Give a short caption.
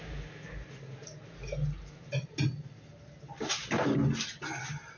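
Cookware handling at a stove: a stainless steel pot lid being lifted and set back and a wooden spoon stirring, heard as several short noisy bursts and clicks over a faint low hum.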